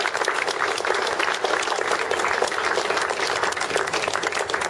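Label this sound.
applause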